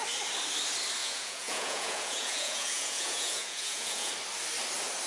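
Electric RC stadium trucks racing on a dirt track: a steady high whine of the electric motors mixed with tyre and drivetrain noise, getting louder about 1.4 seconds in.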